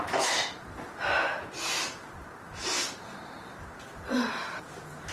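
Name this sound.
breathing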